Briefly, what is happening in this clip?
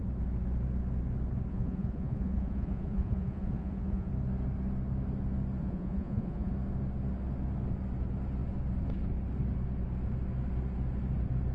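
City bus engine running with road noise, heard from inside the bus as it drives along.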